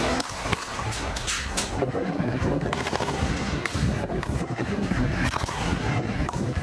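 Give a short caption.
Automatic gunfire: rapid bursts of shots from rifles and a turret-mounted machine gun, the shots following one another with hardly a gap.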